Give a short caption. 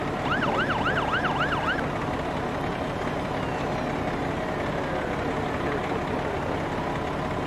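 Fire engine sirens over steady vehicle noise.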